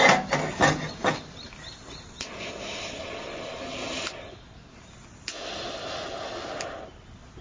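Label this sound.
gas lighter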